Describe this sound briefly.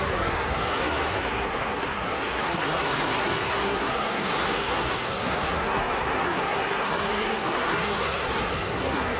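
Ocean surf.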